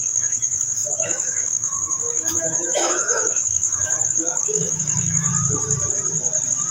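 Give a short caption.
A cricket trilling steadily in a faint, continuous high-pitched pulse, with faint scattered background noises underneath.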